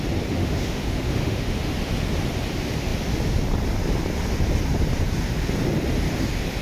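Steady rush of surf breaking on a sandy beach, with wind buffeting the microphone in a heavy, fluttering low rumble.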